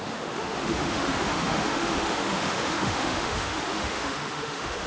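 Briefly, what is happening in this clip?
Earthquake-triggered seiche waves surging through a narrow rock-walled pool, the water sloshing and bouncing off the rock walls.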